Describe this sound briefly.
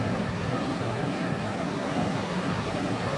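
Rough ocean surf breaking and washing up a sand beach at high tide.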